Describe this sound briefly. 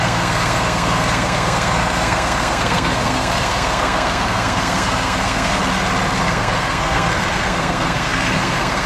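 Small single-cylinder engine of a vibratory plate compactor running steadily.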